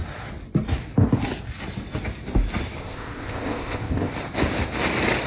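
Paper packaging rustling and crinkling as a box is unpacked by hand, with scattered light clicks and one sharp knock about a second in.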